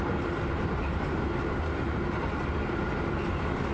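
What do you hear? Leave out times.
Keisei 3050-series electric train running at about 105–112 km/h, heard from inside the passenger car: a loud, steady rumble and roar of wheels on rail.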